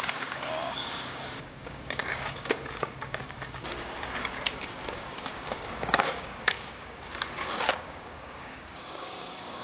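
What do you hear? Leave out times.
Skateboard on concrete: urethane wheels rolling over rough pavement, with sharp clacks of the board hitting the ground and landing at irregular moments across several takes.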